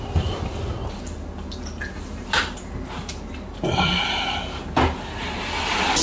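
Steel roasting-fork rods clinking against a metal sheet pan twice, about two and a half seconds apart, as a skewered suckling pig is shifted on the pan. A kitchen tap begins to run right at the end.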